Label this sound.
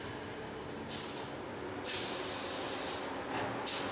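electric locomotive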